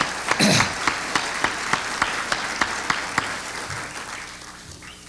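Banquet audience applauding, a dense patter of clapping that dies away over the last second or two.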